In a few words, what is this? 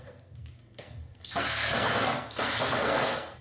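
cordless drill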